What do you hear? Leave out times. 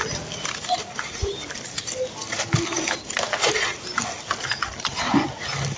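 A hand squeezing and crumbling dry red sand-cement chunks into a bowl, with dense, irregular gritty crunches and crackles as the grains fall. Short animal calls sound faintly in the background.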